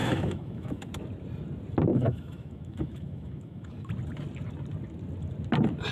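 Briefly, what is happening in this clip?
A paddle working in the water beside a small boat.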